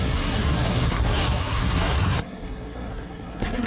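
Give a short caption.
Skis carving down groomed snow with wind rushing over the microphone.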